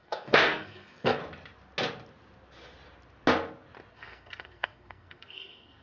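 Several loud, sharp knocks, then a run of lighter clicks and clatters, as french fries are served onto an enamel plate of fried sausages and meat.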